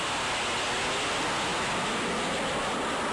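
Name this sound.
jet aircraft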